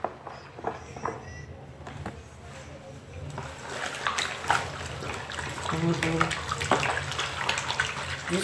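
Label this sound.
liquid stirring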